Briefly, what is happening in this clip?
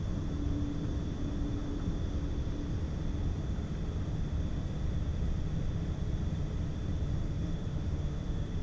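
A motor running steadily.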